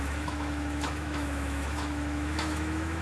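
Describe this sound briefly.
Base machine's engine and hydraulics running steadily while a Naarva S23 guillotine felling head shears and handles small birch trees, with many sharp cracks and snaps of wood and branches.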